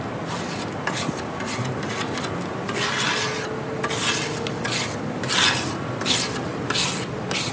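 Scraper pushing softened varnish and paint-stripper sludge off a teak tabletop: a faint run of short scraping strokes, about one a second and stronger in the second half.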